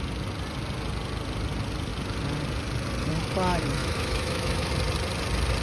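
Honda Accord engine idling steadily while it overheats with the radiator cap off. The coolant is not circulating properly, which the mechanic puts down to a thermostat that most likely no longer opens.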